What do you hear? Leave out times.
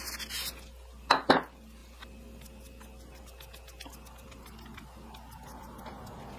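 Cloth rag rubbing over a stained wooden tool handle, wiping off excess stain.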